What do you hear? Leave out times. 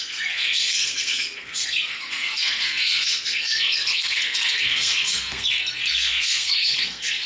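A flock of caged budgerigars chattering: a dense, steady warble of many overlapping chirps and squawks.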